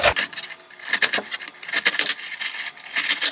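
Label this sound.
kitchen tap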